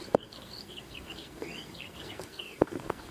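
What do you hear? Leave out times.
Birds chirping in quick runs of short rising and falling notes.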